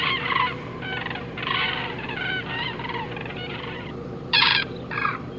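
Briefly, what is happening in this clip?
Common cranes calling.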